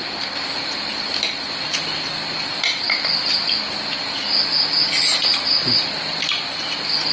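Crickets chirping in a steady high trill that swells and fades in pulses, with metal spoons clinking against plates a handful of times.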